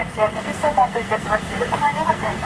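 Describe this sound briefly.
Voices talking inside a parked airliner's cabin over a steady low hum.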